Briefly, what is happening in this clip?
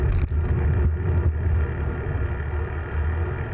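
Wind rumbling and buffeting on a handlebar-mounted camera's microphone while riding a road bike: a loud, continuous low rumble that rises and falls.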